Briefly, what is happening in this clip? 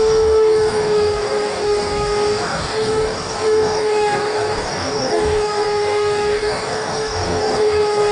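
Compact plunge router with a straight bit running and plunge-cutting a mortise in wood, guided by a bushing in a jig. It gives a steady high whine that dips slightly in pitch now and then as the bit takes its cuts.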